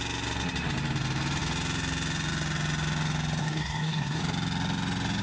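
CGS Hawk ultralight's engine and pusher propeller running at low power while taxiing. The pitch wavers briefly about half a second in, then holds steady.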